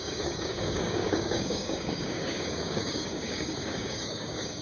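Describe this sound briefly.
Manifest freight train's tank cars and covered hoppers rolling past.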